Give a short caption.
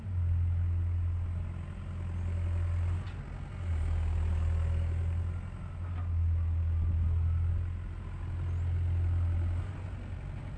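Sany SY60C mini excavator's diesel engine running.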